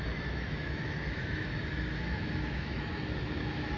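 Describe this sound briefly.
Twin-engine jet airliner's turbofan engines running at taxi power.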